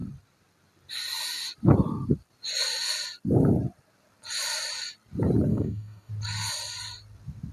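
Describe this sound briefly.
A person's heavy breathing close to the microphone.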